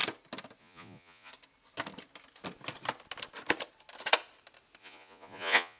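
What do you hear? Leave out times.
Hard plastic parts of a Miele Blizzard bagless vacuum cleaner being handled: the dust container and its parts are taken out and fitted back, giving many irregular sharp clicks, knocks and small rattles with some rustling between them.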